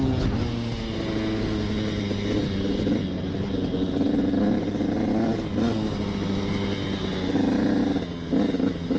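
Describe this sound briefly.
KTM EXC enduro motorcycle engine under way, heard close up from the handlebars.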